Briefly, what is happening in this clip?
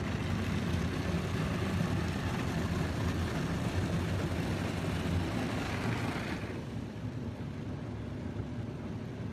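Istobal car wash running over the car, heard from inside the cabin.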